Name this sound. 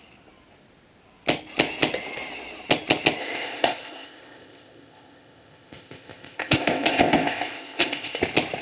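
paintball marker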